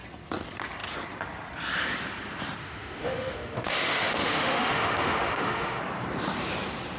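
Ice hockey shot: skate blades scraping the ice and a few light stick taps, then a sharp, loud crack of the stick hitting the puck just before four seconds in, and a second knock about half a second later as the puck reaches the goal.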